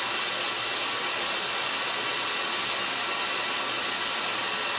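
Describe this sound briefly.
Citizen Cincom M32 VIII Swiss-type CNC lathe running and cutting metal.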